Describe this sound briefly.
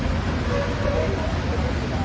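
Road traffic in a jam.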